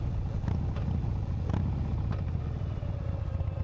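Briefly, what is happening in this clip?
Harley-Davidson Breakout's V-twin engine under way, pulling hard through the gears.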